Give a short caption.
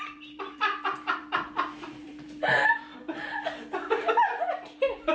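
Laughter and giggling in quick repeated bursts, mixed with indistinct chatter. A steady low hum runs underneath.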